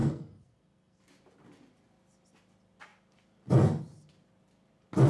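Three loud, short blasts into a handheld microphone, at the start and twice near the end, each fading within about half a second.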